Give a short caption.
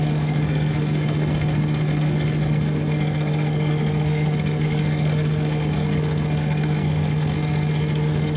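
2006 Orion VII first-generation hybrid bus's diesel engine and hybrid drive running at a steady speed, a constant low hum with no rise or fall in pitch.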